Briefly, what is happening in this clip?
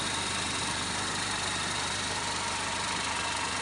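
Twin-screw extruder corn-puff production line running, a steady machine drone of motors with a constant low hum and hiss.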